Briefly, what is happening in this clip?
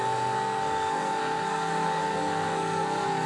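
Steady hum of an air compressor with a set of constant tones, under the hiss of a gravity-feed spray gun spraying varnish.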